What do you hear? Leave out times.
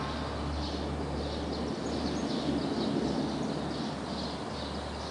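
Outdoor forest ambience.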